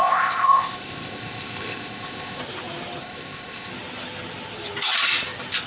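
A cat meows once briefly, then faintly again about three seconds in. About five seconds in there is a loud noisy burst lasting about half a second, with two shorter ones right after it.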